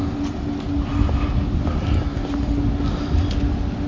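Outdoor background noise: a steady low hum over an irregular low rumble, with a few faint taps of footsteps.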